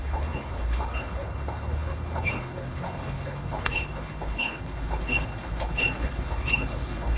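Bonsai scissors snipping again and again as leaves are trimmed off a bonsai: short, sharp, crisp cuts about every half second, over a low steady rumble.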